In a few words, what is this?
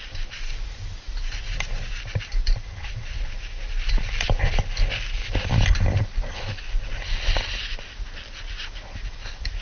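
breathing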